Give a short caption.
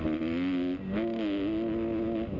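Kawasaki KX250F four-stroke single-cylinder motocross engine, heard from the rider's helmet, revving hard and easing off again and again, its pitch climbing and falling with throttle and gear changes.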